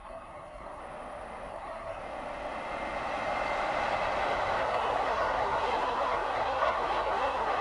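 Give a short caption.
Freight train behind an electric locomotive rolling past, its wheels on the rails.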